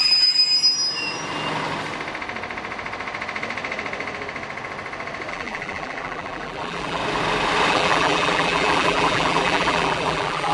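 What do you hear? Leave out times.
Diesel multiple-unit trains.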